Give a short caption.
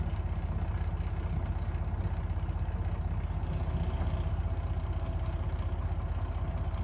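Tractor engine idling steadily, with a few short knocks and clicks over it.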